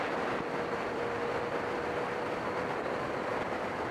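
Motorcycle riding at road speed, heard through an action camera's built-in mic: heavy wind rush with a steady hum under it.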